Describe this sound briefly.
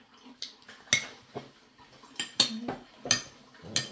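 Metal spoon scraping and clinking against a plate while someone scoops up the last food. It starts quiet.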